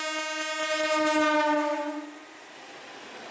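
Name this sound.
train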